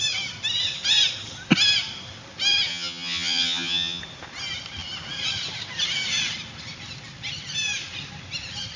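Baby monkey squealing: a long run of high-pitched, rising-and-falling squeals in quick clusters, with one sharp knock about one and a half seconds in.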